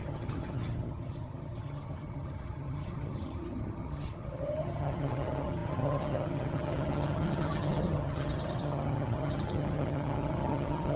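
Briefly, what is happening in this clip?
Scania DC9 nine-litre six-cylinder diesel of a Scania K94UB bus with a ZF five-speed automatic.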